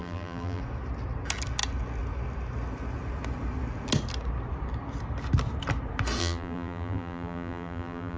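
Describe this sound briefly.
Scattered plastic clicks and knocks from a Sony WM-51 Walkman cassette player being handled, its cassette door shut and its buttons worked, with a few sharper clicks standing out against a faint steady background.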